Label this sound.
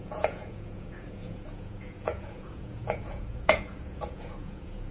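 cooking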